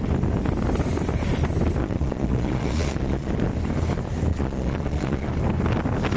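Steady wind buffeting the microphone on an outrigger boat under way, mixed with the rush of the boat through choppy water.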